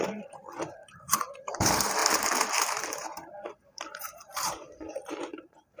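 Close-up crunching and chewing of Kurkure, a crispy corn-puff snack, in a series of sharp crackling bites; the loudest, densest crunching comes about one and a half seconds in.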